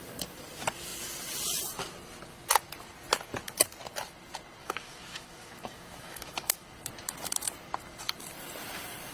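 A photo album being pulled from a shelf and opened: a rustling slide about one and a half seconds in, then a run of sharp clicks and taps of the cover and pages being handled.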